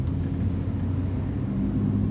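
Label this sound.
car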